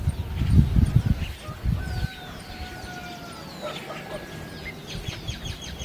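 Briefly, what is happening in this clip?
Small birds chirping and trilling on and off, with distant calls of domestic fowl.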